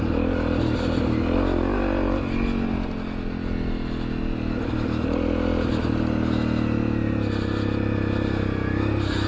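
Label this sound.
motorcycle engine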